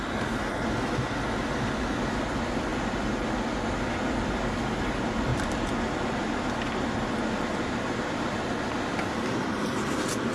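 Car driving, a steady road and engine noise heard from inside the cabin.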